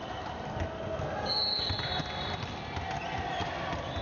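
Volleyballs being struck and bouncing on a wooden sports-hall floor during a warmup: many irregular thuds and slaps from several balls at once in a large hall. A brief high squeak comes about one and a half seconds in.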